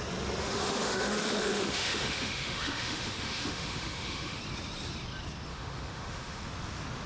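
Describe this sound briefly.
Upgraded 3S Arrma Granite RC monster truck driving past close by.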